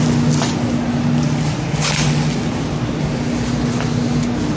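Steady low mechanical hum of several fixed tones, typical of refrigerated produce display cases, with a short sharp rustle about one and a half seconds in.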